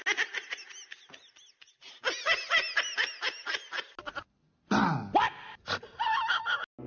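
A person laughing in quick giggling bursts: a few short ones at first, then a longer run of rapid giggles from about one and a half seconds in.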